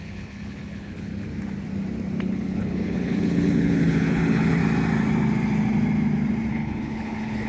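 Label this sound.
truck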